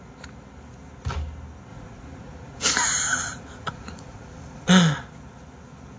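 A man's quiet, breathy laughter close to a microphone: a sharp exhale through the nose about three seconds in, then a short chuckle falling in pitch about five seconds in.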